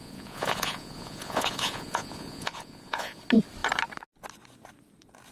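Kitchen knife cutting tomatoes on a wooden chopping board: irregular sharp knocks of the blade on the board, about two a second. The knocks stop about three and a half seconds in, leaving only a few faint taps.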